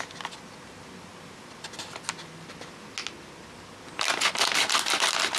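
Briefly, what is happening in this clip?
Plastic packaging of a Kracie DIY candy kit crinkling as it is handled by hand, in two spells of rapid crackles.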